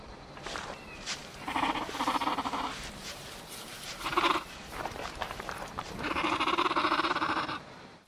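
Dinosaur calls from a film soundtrack, pitched and pulsing: one about one and a half seconds in, a short one in the middle and a long one near the end.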